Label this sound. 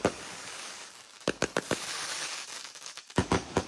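firework cake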